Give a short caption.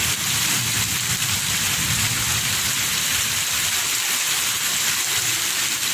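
Steady rain hissing throughout.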